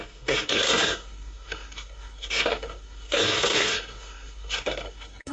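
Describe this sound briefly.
A stainless-steel bowl pushed about by a cat's paw on a wooden floor, the metal scraping and clattering in short, irregular bursts.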